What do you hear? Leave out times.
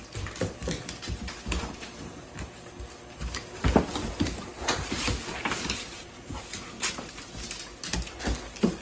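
Dogs moving about on a hardwood floor: claws clicking and paws thumping at irregular moments, mixed with the rustle of a pop-up tent's fabric as a husky puppy pushes into it.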